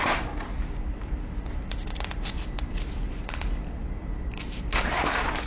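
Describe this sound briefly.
Paper sheets in a ring binder being turned and handled.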